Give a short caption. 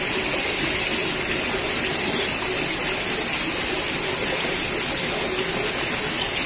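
Small river flowing: a steady rush of running water.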